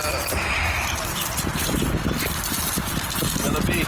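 Low rumble of wind on a handheld phone microphone, with irregular taps and scuffs and a faint voice.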